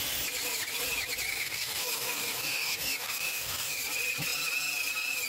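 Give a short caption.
Electric angle grinder running steadily against the car's underbody sheet metal, with a wavering high whine.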